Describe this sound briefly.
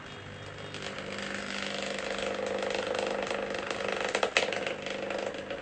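Thermal tattoo stencil copier running, its motor and rollers drawing the printed drawing and thermal stencil paper through in a copy pass.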